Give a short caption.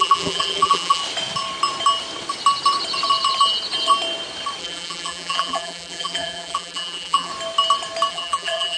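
Bells on grazing livestock ringing on and off, several bells of different pitch clinking irregularly as the animals move.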